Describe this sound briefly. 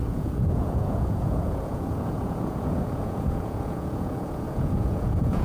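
Wind buffeting the camera microphone as a low rumble, over a Yamaha WR250R dual-sport motorcycle riding on a gravel road.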